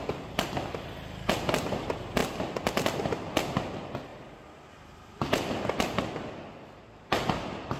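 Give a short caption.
Standard Fireworks 'Kaleidoscope' multi-shot fireworks cake firing aerial shots in quick succession.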